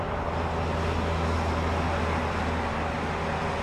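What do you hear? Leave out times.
Audi S3 sedan with its 2.0 TFSI turbocharged four-cylinder driving past at speed: engine and exhaust note mixed with tyre noise.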